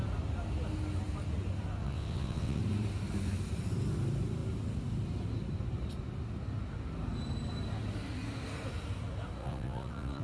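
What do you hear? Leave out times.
Steady traffic noise of a busy city road: a continuous rumble of passing motor vehicles.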